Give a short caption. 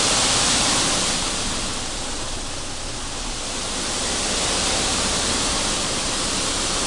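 Steady loud din of seed-cleaning and separating machinery running, with vibrating screen decks carrying sunflower seeds: an even rushing hiss over a low motor hum.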